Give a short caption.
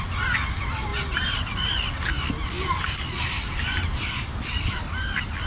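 Birds calling continuously, many short, arched calls overlapping one another, over a low rumble.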